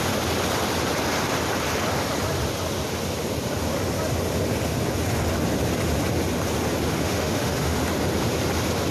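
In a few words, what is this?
surf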